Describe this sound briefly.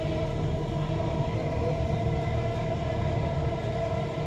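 Bengaluru metro train running on an elevated track, heard from inside the coach: a steady rumble of running noise with a whine from the drive.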